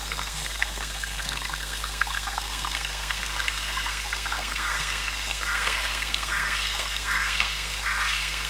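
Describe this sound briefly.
Forest ambience.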